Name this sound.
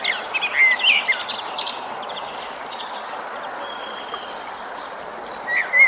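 bird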